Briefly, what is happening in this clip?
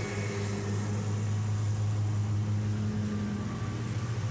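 Three Gravely zero-turn mowers mowing together, their engines and blades running steadily.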